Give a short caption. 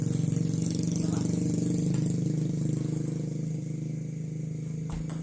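Steady drone of an idling engine.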